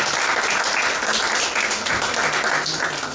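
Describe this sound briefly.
Audience applauding.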